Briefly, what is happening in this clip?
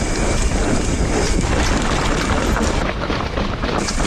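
Wind buffeting the microphone over a steady low rumble, with scattered clicks and knocks.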